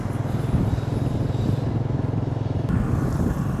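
Vehicle engine running steadily as it travels along a road, with road and wind noise over it.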